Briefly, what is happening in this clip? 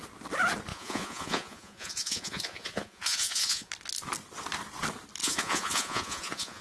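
A PU leather handbag being handled and rummaged through, with items taken out and set down on a table: irregular rustling and crinkling of the bag's material, broken by many small clicks and knocks of objects being put down.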